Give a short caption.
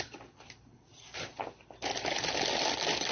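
Crumpled brown packing paper being crinkled and torn open by hand as a small item is unwrapped.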